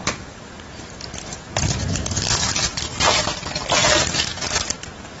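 Foil wrapper of a baseball card pack being torn open and crinkled by hand, starting about two seconds in and lasting about three seconds. A few faint clicks come before it.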